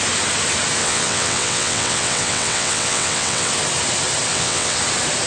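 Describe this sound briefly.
Man-made waterfall close by, its water pouring down and splashing into the pool below as a loud, steady rush.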